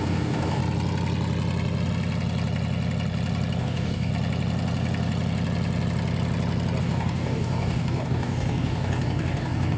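1981 Chevrolet K10 4x4 pickup's engine idling steadily, heard from the rear at the tailpipe.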